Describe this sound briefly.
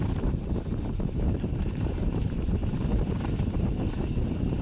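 Wind buffeting the microphone and mountain-bike tyres rolling over a dirt trail make a steady low rumble.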